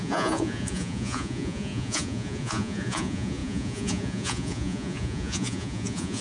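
Sticky slime being kneaded and stretched by hand, giving irregular small clicks and pops as it pulls apart and presses together, over a faint low hum.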